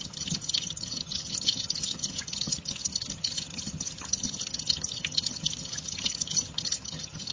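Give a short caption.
Thin stream of water running from a kitchen faucet's pull-down spray head and splattering into the sink, a steady trickle with a dense patter of drips.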